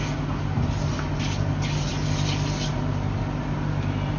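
Silicone spatula stirring flour frying in oil in a nonstick pan, a roux being browned, with a few short scraping strokes about a second in and again around two to three seconds in, over a steady low hum.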